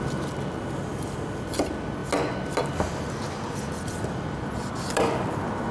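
Knife cutting a raw chicken apart between the breast and the leg on a wooden cutting board: quiet slicing broken by five or six short, sharp knocks, the loudest about two and five seconds in.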